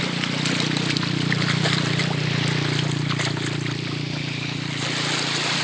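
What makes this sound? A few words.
waves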